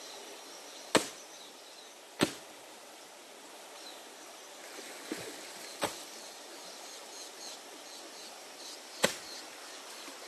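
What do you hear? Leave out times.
Steady rush of flowing river water.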